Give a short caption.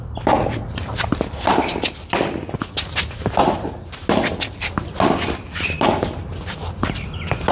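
Pickleball rally.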